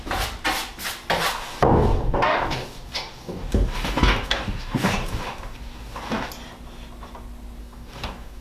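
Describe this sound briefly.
Wooden boards knocking and clattering as they are handled and set down.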